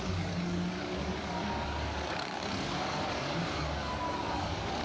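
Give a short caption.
Steady outdoor car-show background.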